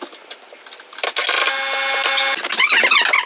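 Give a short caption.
Irregular clicks, taps and rattles of work overhead as an LED strip channel is fixed along a ceiling edge.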